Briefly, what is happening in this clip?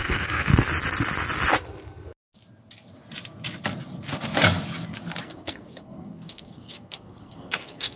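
Electric arc welding.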